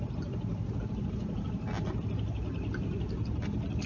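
Close-up chewing of cheesy curly fries, soft wet mouth sounds with a few sharp clicks, over a steady low hum in a car cabin.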